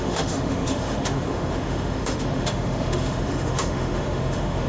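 Interior running noise of a diesel passenger train rolling along the track, a steady rumble with a low engine hum, broken by three sharp clicks spread through it.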